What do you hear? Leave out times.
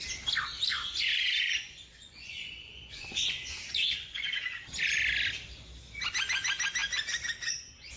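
Myna (sáo đen) calling: a long, varied stream of harsh chattering and whistled notes, broken by short pauses.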